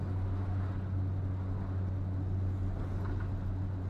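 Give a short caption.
A truck's engine and tyre noise heard from inside the cab while cruising: a steady low drone.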